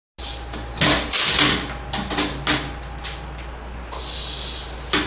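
Riveting on an aluminium aircraft spar: two sharp metallic hits about a second in, the second a short loud burst from the rivet gun, followed by lighter clicks and clatter of tools and parts. A brief hiss comes in around the fourth second, and a few more clicks follow near the end.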